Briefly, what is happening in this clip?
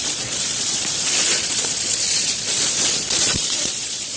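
Dry grass stalks and leaves rustling and crackling as someone pushes through dense undergrowth, in an irregular run of small crackles.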